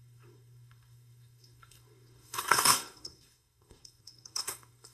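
A short metallic clatter of small metal objects being handled on a desk, about two and a half seconds in, followed by a few lighter clicks near the end.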